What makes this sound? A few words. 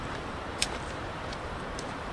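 trekking pole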